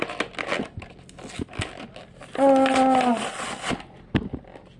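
A toy car's plastic blister pack and cardboard backing being crinkled and torn open by hand, with scattered clicks and crackles. About halfway through, a short hummed voice sound lasting under a second.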